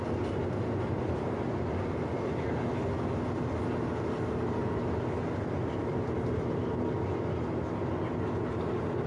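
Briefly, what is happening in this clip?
Cabin noise of a transit bus driving at speed: a steady drone from the engine and drivetrain with rumble from the tyres on the road.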